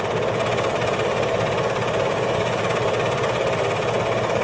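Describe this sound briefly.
8mm film projector running: a steady mechanical whir and clatter that does not change.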